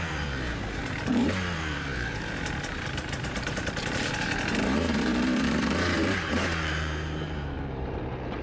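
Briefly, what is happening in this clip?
KTM EXC enduro motorcycle engine under way.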